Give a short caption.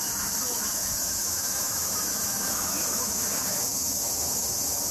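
Cicadas singing: a dense, high-pitched, steady buzz that slowly grows louder.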